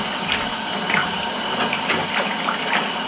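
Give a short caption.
Water running steadily into a bathtub, with soft splashes now and then as sneakers shift in the foamy water.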